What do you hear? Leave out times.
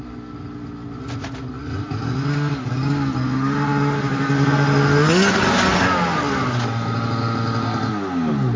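Ski-Doo snowmobile engine revving up and dropping back several times while the sled is driven at a loading ramp.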